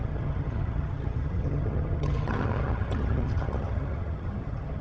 Zoobrücke, Deutz, Cologne, Germany - skaters, BMX biker, traffic drone
Köln Deutz, under the bridge (Zoobrücke), listening to skaters, bikers and deep drone of the traffic above
(Sony PCM D50, Primo EM172)